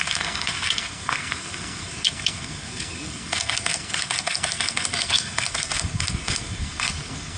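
Sony a7 IV camera shutter: a few single shots, then a rapid continuous burst of clicks lasting about two and a half seconds from about halfway in, then a couple more single shots.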